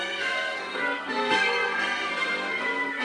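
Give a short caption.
The church's ring of bells (tenor about 11 cwt, in G) rung full circle by a band of ringers. The bells strike one after another in quick, even succession, their tones overlapping and ringing on, as heard from the ringing chamber below them.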